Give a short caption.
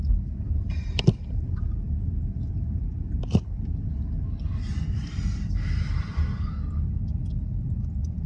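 Steady low rumble of a car driving, heard from inside the cabin.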